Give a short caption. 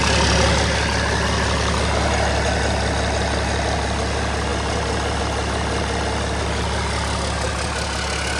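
A 2001 International DT466 7.6-litre turbo-diesel engine idling steadily on a stand, running with no exhaust pipe on the turbo outlet.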